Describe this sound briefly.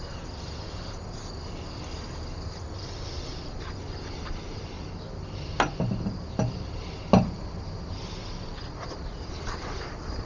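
Insects chirping steadily in a high, pulsing trill.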